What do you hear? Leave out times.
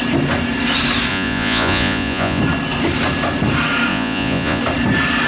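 Haas SL-20T CNC lathe running, with a steady hum and hiss.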